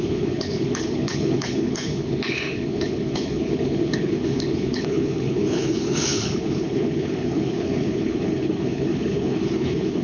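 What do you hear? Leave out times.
Hammer blows ringing on hot steel and an anvil, irregular strikes as a hook is bent and a hole is punched, over the steady rush of a running forge.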